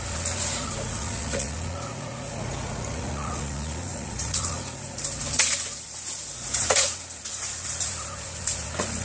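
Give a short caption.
Hitachi mini excavator's diesel engine running steadily, its note shifting as the hydraulics work the boom and bucket.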